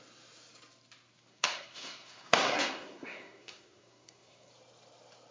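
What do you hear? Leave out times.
Metal clanks and knocks as a red-hot 5160 spring-steel sword blade is drawn from the heat-treat oven.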